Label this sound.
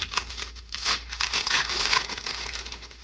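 booster pack wrapper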